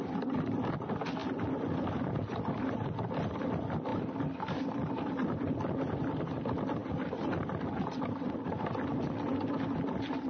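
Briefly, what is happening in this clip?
Laotie ES19 electric scooter lying on its side with a wheel spun under throttle against the gravel.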